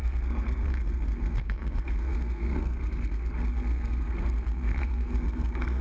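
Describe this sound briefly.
Loud, steady low rumble of wind buffeting a bicycle-mounted camera's microphone, mixed with tyre and road noise as the bike rides along.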